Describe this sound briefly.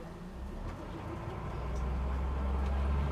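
Interior sound of a Scania N94UB city bus.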